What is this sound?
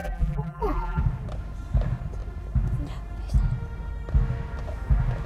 The full procession for Her Late Majesty, Queen Elizabeth II, as they march down the Long Walk towards Windsor Castle on 19th September 2022. Raw and unedited, including sounds of marching soldiers, trotting horses, a marching band, applause from the crowd, and distant cannon fire every minute. The vehicle carrying The Queen's coffin drives past at around 5:40, roughly 3 meters from the microphone.
An example of how you might credit is by putting this in the description/credits:
The sound was recorded using a "Zoom H6 (MS) recorder" on 19th September 2022.